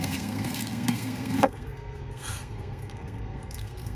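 Wet squishing and stirring of raw chicken pieces, mushrooms and onion being mixed by hand in a stainless steel bowl. A steady low hum under it cuts off abruptly a little under two seconds in.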